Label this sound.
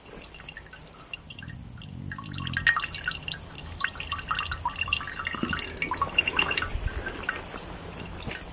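dripping water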